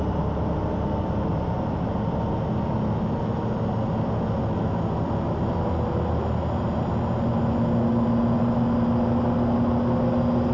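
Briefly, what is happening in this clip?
MAN NG 313 articulated bus running on the road.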